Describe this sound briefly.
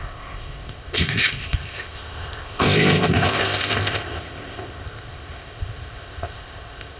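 Raccoon Fireworks Minecraft artillery shells fired from a mortar tube, three in a row.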